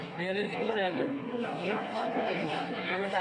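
Several people talking at once, overlapping chatter in a room.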